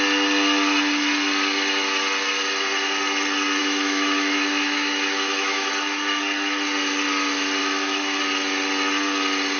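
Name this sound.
bandsaw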